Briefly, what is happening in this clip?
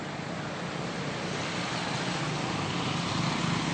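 A passing road vehicle's engine.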